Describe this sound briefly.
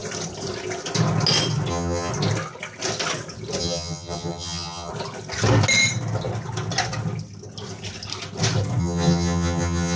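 Tap water running and splashing in a kitchen sink while steel utensils are washed by hand, with a few sharp clinks of metal vessels knocking together.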